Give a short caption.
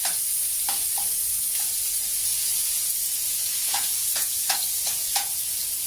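Curry paste and minced garlic sizzling gently in oil in a wok over low heat, with a steady hiss. A spatula stirring the paste knocks and scrapes against the wok in clusters of short clacks.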